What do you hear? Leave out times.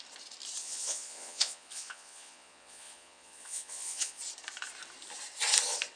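Origami paper being folded by hand: soft rubbing and scraping as fingertips press and smooth a crease flat.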